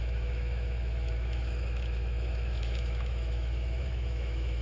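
Off-road competition truck's engine running steadily, low and even, as the truck works over a rocky climb.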